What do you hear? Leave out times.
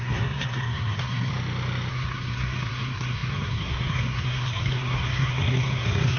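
John Deere 5050D tractor's three-cylinder diesel engine running steadily under load while pulling a disc harrow through dry soil.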